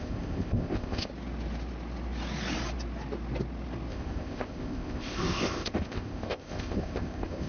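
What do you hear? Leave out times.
Steady low hum under scattered light knocks and taps of hand work on wooden cabinet doors, with a few brief hissing swishes.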